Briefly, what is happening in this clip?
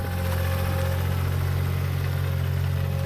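2004 Gehl SL4640 Turbo skid steer's 62 hp Deutz three-cylinder diesel running as the machine drives and works its loader arms, the engine note shifting with load. A thin steady whine comes and goes over it.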